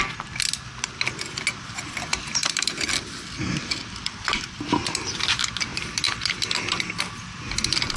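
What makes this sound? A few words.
ratchet wrench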